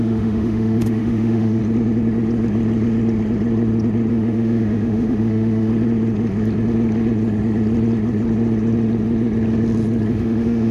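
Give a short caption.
Bass boat's Yamaha outboard motor running at a steady low cruising speed, a constant hum with water and wind hiss.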